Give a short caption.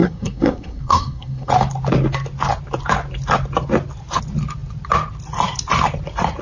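Close-miked chewing and crunching of wet, pasty chalk: a dense run of crisp crunches and clicks from the teeth.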